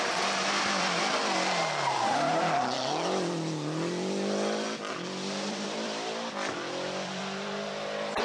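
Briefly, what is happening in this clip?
Lancia Delta rally car's engine revving hard through a tight bend, its pitch dropping and climbing again several times as the throttle is lifted and reapplied, with tyre noise on tarmac.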